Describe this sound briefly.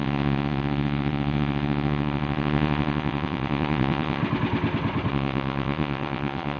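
Engine of a motorized bamboo-outrigger boat running steadily.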